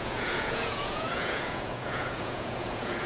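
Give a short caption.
Outdoor ambience of a steady high-pitched insect drone.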